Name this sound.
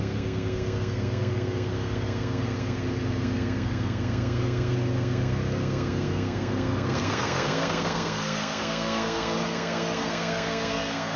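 truck engine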